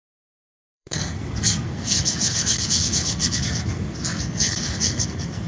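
A felt-tip highlighter marker rubbing quickly back and forth on paper, shading in a region. The faint scratchy strokes start about a second in, after dead silence.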